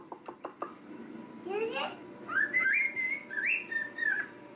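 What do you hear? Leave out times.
Male cockatiel whistling in short phrases of stepped and rising notes.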